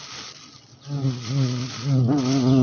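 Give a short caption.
A bee buzzing close to the microphone.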